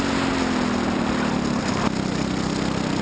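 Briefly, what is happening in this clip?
Briggs & Stratton LO206 single-cylinder four-stroke kart engine running at race pace, heard on board.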